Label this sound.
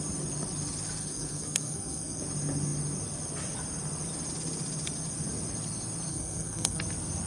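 insects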